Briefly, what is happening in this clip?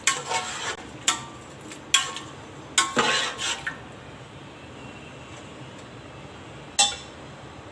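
Metal spoon clinking and scraping against the side of a metal cooking pot while soaked rice is stirred into chicken stock.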